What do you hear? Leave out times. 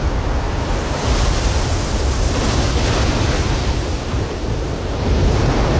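Sea waves surging and crashing.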